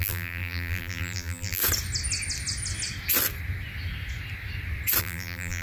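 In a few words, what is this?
ferro rod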